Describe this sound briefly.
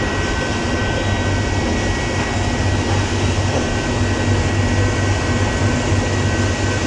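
Roll-to-roll film converting machine running, feeding printed membrane-switch film over its rollers: a steady mechanical hum with a constant high whine.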